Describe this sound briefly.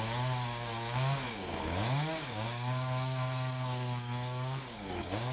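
Two-stroke petrol chainsaw cutting into a large trembesi (rain tree) log.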